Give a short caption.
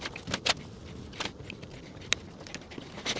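Scattered sharp clicks and light knocks of hand tools on wood as a broken wooden piece of a couch frame is glued and fixed with one-handed bar clamps.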